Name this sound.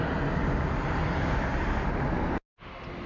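car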